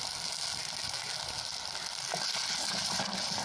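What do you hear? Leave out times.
Steady sizzling hiss with small crackles from vegetables cooking in water in a clay pot over a wood-fired mud stove.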